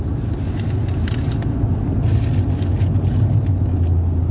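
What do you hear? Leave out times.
Car engine and road noise inside the cabin while driving.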